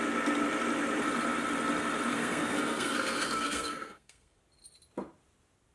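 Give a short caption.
Milling machine running a twist drill through a metal plate.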